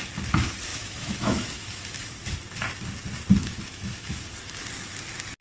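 Shredded cabbage and bell peppers sizzling in a nonstick frying pan on high flame, stirred and tossed with a spatula that scrapes the pan about once a second. This is the spring roll filling being cooked until the vegetables' water dries off. The sound cuts out briefly near the end.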